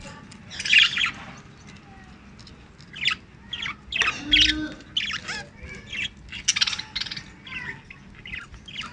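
Several budgerigars chirping and chattering in short, scattered calls, with a louder burst of calls about half a second in.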